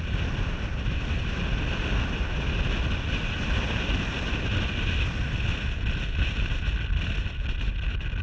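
Wind rushing over a camera microphone held outside a moving car, mixed with the car's road noise: a loud, steady rush with no change through the stretch.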